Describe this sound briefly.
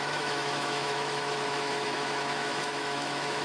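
Electric countertop blender running steadily, its motor humming as it purées green vegetables and red peppers in liquid.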